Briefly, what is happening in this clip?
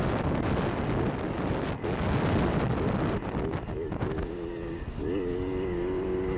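Kawasaki KDX 80 two-stroke dirt bike engine running under way, heard from on the bike, with heavy wind buffeting on the microphone.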